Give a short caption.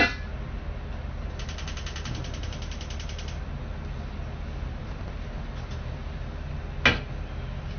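Kitchen work over a steady low hum.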